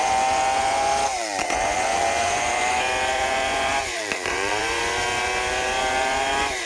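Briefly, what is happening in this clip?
Stihl 070 chainsaw, a big two-stroke, ripping a log lengthwise at high revs.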